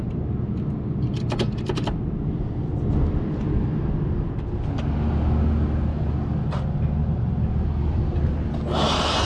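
Steady low rumble of rooftop machinery, with a few sharp clicks from handling the control-panel wiring. About eight and a half seconds in, a Milwaukee 18V cordless blower starts abruptly with a loud, steady rushing whine as it blows into the unit's control box.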